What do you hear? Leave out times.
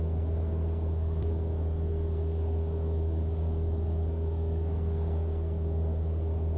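Maule MXT-7 light aircraft's piston engine and propeller droning steadily in cruise flight, heard inside the cabin as a deep, even hum with a few steady tones above it.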